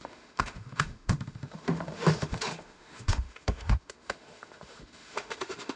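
Things being handled and set down on a tent floor: a run of clicks and knocks with a burst of rustling, and two dull thumps a little past the middle.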